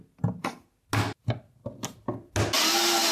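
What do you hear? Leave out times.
About a dozen sharp, irregular knocks of a hand striking plastic rails into the particleboard frame of an IKEA Trofast shelf unit, clipping them into place.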